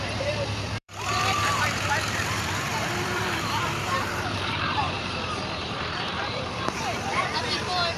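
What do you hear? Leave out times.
Parade street sound: a crowd chattering along the roadside while parade vehicles drive slowly past.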